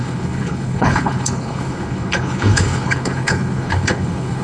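Scattered metal clicks and taps of wrenches working the Makita router's collet nut while the bit is being changed, over a steady low hum.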